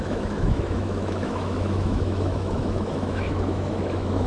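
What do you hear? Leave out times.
Water pouring over a dam spillway: a steady rush with a constant low rumble underneath.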